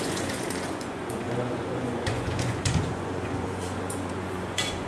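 Small lasoora fruits tipped from a plastic bowl into a steel pot of boiling water: a steady bubbling hiss from the boil, with a few sharp knocks of the bowl against the pot.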